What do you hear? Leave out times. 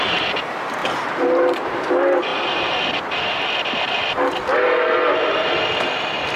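Nickel Plate Road 765, a 2-8-4 Berkshire steam locomotive, running with its chime whistle sounded in short blasts.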